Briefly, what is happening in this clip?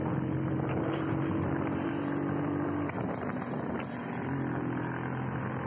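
Motorcycle engine running steadily at road speed.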